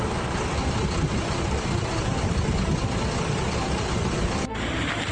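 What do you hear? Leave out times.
Typhoon wind and rain on a city street: a gusty low rumble of wind over steady rain hiss, with traffic on the wet road.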